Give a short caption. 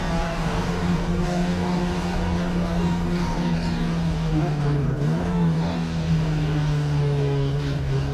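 Classic Mini race car's BMC A-series four-cylinder engine at racing speed, heard from inside the cabin. Its note falls and climbs again through the corners.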